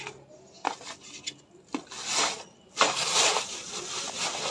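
Thin plastic bag crinkling and rustling as crisp fried fuchka shells are put into it by hand, with a few light ticks at first and then longer bursts of crinkling.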